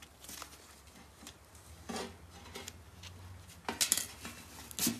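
A razor blade cutting and scraping insulation off a power-cord wire: faint clicks and scrapes, a few brief sharp ones about one and a half, three and a half and four and a half seconds in.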